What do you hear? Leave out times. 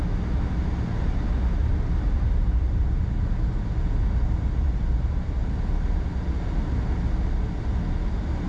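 A steady, deep rumble, loudest in the bass, with no change throughout.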